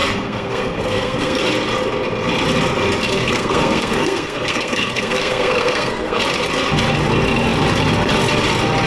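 Metal-legged chair dragged across a hard hallway floor, its legs scraping steadily without a break.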